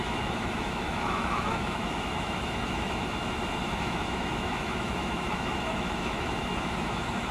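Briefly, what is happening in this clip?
Diesel truck engine running steadily at idle.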